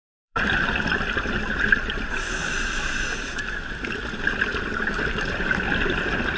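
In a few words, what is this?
scuba regulator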